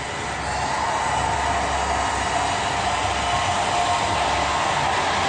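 Steady whirring hum of Märklin model trains running on the layout's track, growing a little louder about half a second in.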